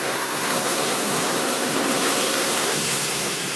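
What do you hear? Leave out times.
Car wash water spray passing over the car, heard from inside the cabin.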